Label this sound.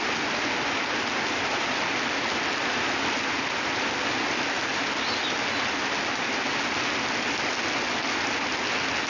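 rain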